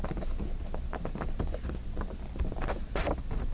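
Pen writing on paper: a run of short, irregular scratches and taps as the strokes are made, over a steady low hum.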